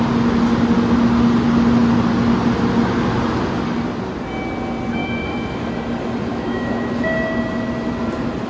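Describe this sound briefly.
Shinkansen station platform ambience.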